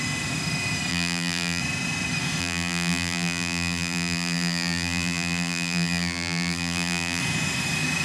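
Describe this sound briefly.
Radio-controlled hydraulic wheel loader running.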